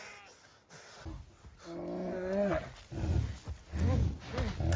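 Grizzly bear growling and roaring as it charges, the growls growing louder and deeper from about halfway through, with a sharp hit just before the end.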